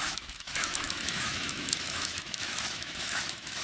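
Fishing reel being wound in under the weight of a hooked fish, a faint uneven crackling rattle, with wind buffeting the microphone.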